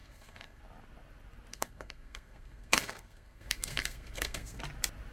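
Foil-lined plastic snack pouch being torn open by hand at its tear notch: a sharp rip about two and a half seconds in, followed by a quick run of crinkles and crackles as the bag is pulled open.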